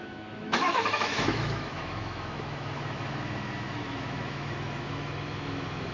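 A 2020 Gen 2 Ford Raptor's twin-turbo 3.5-litre EcoBoost V6 is started about half a second in. It flares briefly, then settles into a steady idle.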